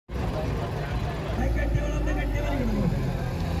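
Tractor diesel engines running steadily, a low even hum, with a crowd talking over it.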